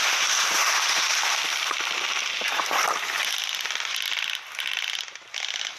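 Rustling of tall dry grass and brush as someone pushes through it. From about three seconds in, it changes to full-auto airsoft rifle fire: short bursts of rapid, evenly spaced shots.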